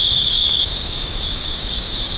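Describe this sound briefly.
Insects chirping in a steady, pulsing high chorus, recorded on a trail camera's microphone. The chorus changes abruptly several times as the clips cut.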